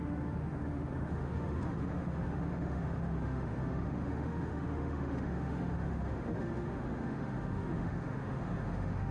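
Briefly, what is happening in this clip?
City bus engine running.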